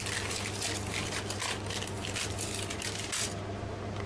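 A clear plastic bag crinkling and white plastic model-kit parts trees (sprues) clicking as they are handled and drawn out of the bag, in short irregular crackles, the sharpest about three seconds in.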